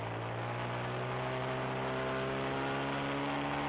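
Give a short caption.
Honda Cub's single-cylinder four-stroke engine under way, revs rising and falling as the bike is ridden through a run of bends.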